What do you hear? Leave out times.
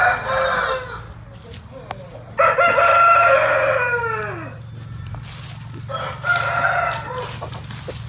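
Roosters crowing, about four long crows one after another, some ending in a falling tail.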